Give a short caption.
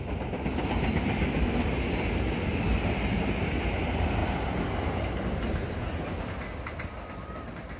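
SEPTA Regional Rail electric multiple-unit commuter train passing close by at speed.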